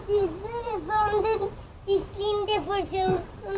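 A young child singing in short, high-pitched phrases, with held notes that slide up and down and brief pauses between them.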